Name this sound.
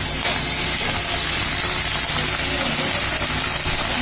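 frying onions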